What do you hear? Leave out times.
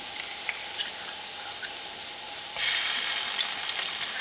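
Diced onion and green pepper sizzling in oil in a non-stick frying pan, stirred and scraped with a wooden spatula.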